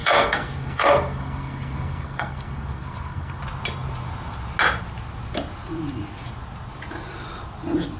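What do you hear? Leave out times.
Sharp metallic knocks and clicks of a clutch throw-out bearing being worked onto the transmission's input-shaft bearing retainer and clutch fork. Five come in quick succession.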